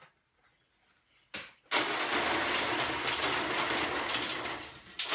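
Gravel pouring down a curled corrugated-sheet chute and spilling onto a gravel pile: a loud, steady rush of rattling stones that starts suddenly about one and a half seconds in, dips briefly about a second before the end, then surges again.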